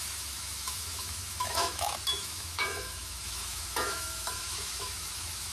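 Chopped vegetables sizzling in a metal wok while a metal spatula stirs and scrapes them, with a few sharp clanks of the spatula against the wok, some ringing briefly, about one and a half, two and a half and three and a half seconds in.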